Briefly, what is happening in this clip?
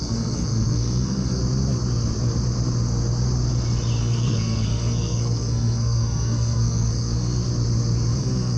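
Ruby-throated hummingbird's low wing hum as it hovers at a feeder, strong for most of the first two-thirds and fainter after, over a steady high chorus of crickets.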